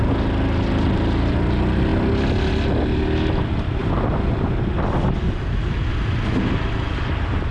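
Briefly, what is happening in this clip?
Honda Super Cub C125's single-cylinder four-stroke engine and exhaust while riding.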